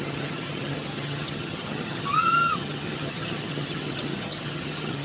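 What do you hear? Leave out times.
Baby long-tailed macaque screaming.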